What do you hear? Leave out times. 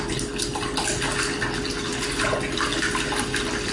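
A whisk beating eggs and chopped parsley in a glass mixing bowl.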